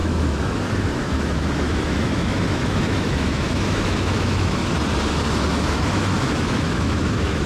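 Surf breaking and washing up a sandy beach, a steady rushing, with a low wind rumble on the microphone.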